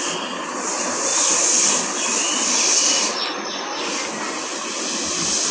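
Air hissing out of the neck of an inflated balloon as it is slowly let down.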